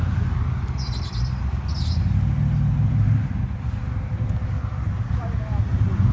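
Car engine idling with a steady low rumble.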